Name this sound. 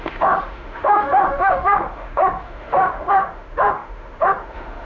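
dog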